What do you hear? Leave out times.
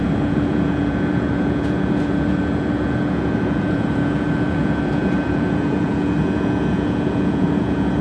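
Rear-loader garbage truck running steadily, a constant whine held over the engine's rumble.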